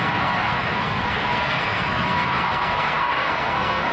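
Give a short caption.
Rolls-Royce Trent XWB turbofan engines of an Airbus A350 XWB running at low power while it taxis: a steady rumble with a thin, constant whine on top.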